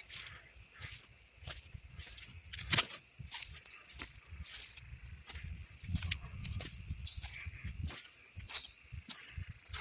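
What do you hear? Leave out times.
A steady, high-pitched insect chorus that swells and fades a little, with low irregular thuds and rustles underneath.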